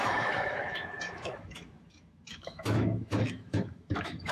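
A door sliding open on its track with a faint whine, fading out within the first second and a half, followed by a string of sharp clicks and knocks.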